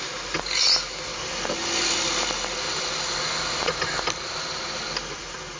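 Muffled car running at low speed, heard through a sealed waterproof camera case, with a few sharp clicks and a short rustle about half a second in.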